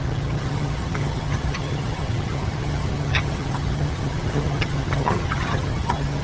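Light clicks and taps of fishing rod and reel handling as a rod is cast and worked. They come a few at a time, most between about four and a half and five and a half seconds in, over a low steady rumble.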